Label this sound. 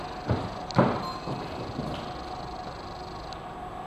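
bells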